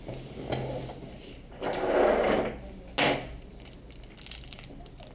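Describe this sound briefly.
Hands handling a camera battery and its clear plastic holder.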